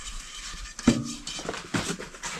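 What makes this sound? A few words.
rooster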